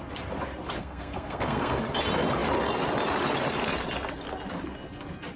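A room shaking in an earthquake: a heavy rattling rumble full of clinking and clattering objects, growing loudest in the middle and easing off toward the end.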